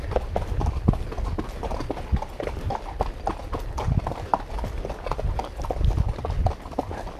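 Horse's hooves clip-clopping on a dirt and gravel trail, a steady run of uneven hoofbeats several times a second.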